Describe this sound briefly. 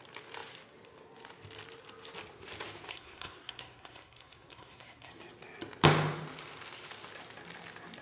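Plastic courier mailer crinkling and rustling as it is handled and cut open with scissors, with many small clicks and snips.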